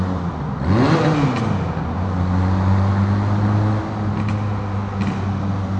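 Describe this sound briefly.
Benelli 502C's parallel-twin engine running steadily under way.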